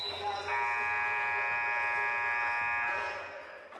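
Gymnasium scoreboard buzzer sounding: a loud, steady electric blare that starts at once, holds for about three seconds, then dies away in the hall's echo. It signals the end of a period, as the players leave the court.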